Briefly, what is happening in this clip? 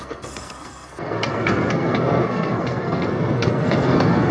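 Miniature railway train running on its track, a steady rumbling rattle with irregular clicks of the wheels over the rail joints.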